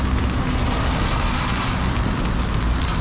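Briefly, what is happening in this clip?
Steady wet-weather street noise: an even hiss of rain on wet pavement, with wind rumbling on the microphone.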